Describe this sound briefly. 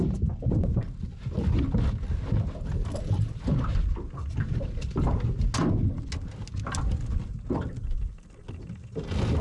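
Irregular knocks and clatter of a collapsible crab pot's wire frame and mud crabs being handled on the floor of an aluminium boat.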